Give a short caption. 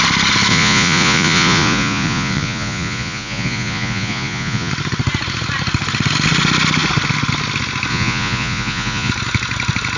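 Small motorcycle engine running.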